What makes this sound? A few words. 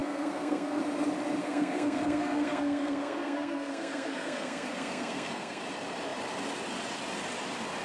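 freight train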